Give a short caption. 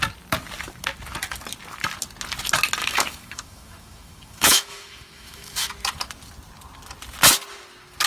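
Pneumatic framing nailer firing nails into lumber floor joists.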